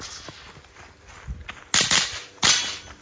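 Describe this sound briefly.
Shots from a .22 LR rimfire competition rifle (a custom Battle Arms mini rifle firing Eley Contact ammunition).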